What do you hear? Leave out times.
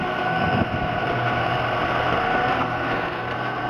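Large diesel engine idling steadily, with a steady high-pitched whine over the rumble.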